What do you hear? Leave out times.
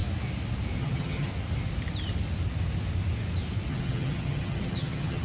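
Steady low rumble of outdoor background noise.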